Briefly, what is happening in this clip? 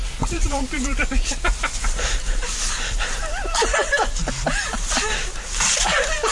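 People's voices in short bursts of talk and laughter, over a low steady hum.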